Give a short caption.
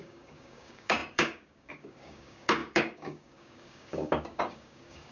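Mallet blows on a chisel chopping waste out of a hinge joint in maple.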